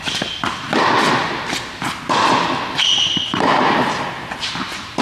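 Tennis balls struck by racket strings and bouncing on a hard indoor court, each sharp hit echoing in the hall, about one every second or so. About halfway through, a sneaker squeaks briefly on the court.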